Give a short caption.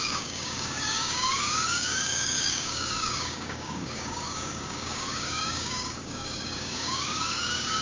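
Kyosho Mini-Z GTR 1:28-scale RC car's electric motor and gears whining as it laps a track, the high pitch rising and falling again and again as the throttle opens and closes through the corners.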